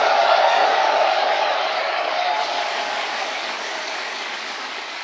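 Audience applauding, loudest at the start and fading slowly.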